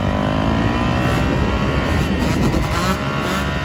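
Two-stroke dirt bike engine held on the throttle through a wheelie, its pitch climbing steadily for about two seconds, then rising and falling in several quick revs near the end.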